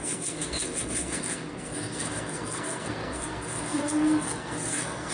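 Sesame seeds rattling in a small glass shaker jar as it is shaken over dough: quick, even shakes of about five a second, loudest in the first second and a half, then fainter.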